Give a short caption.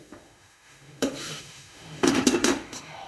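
Metal spoon stirring pasta in an aluminium pressure cooker, with irregular clinks and scrapes against the pot's sides.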